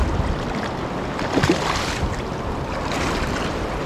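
Steady rush of river water with splashes as a hooked trout thrashes at the surface and is scooped into a landing net.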